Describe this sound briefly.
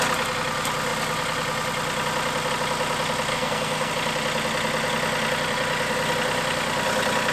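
RK37 compact tractor's diesel engine running steadily as the loader and grapple work.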